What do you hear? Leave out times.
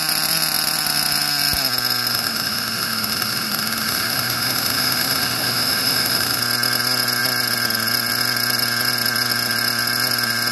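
SH .21 nitro model engine with a tuned pipe running steadily on rich fuel mixture.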